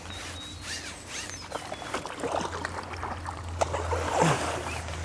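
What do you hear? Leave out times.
Soft, irregular splashing and dripping water as a hooked skimmer bream is drawn over a landing net and lifted out of the lake, with short high chirps over it.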